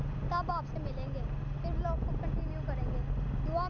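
A boy talking over the steady low rumble of a moving vehicle and the wind of the ride.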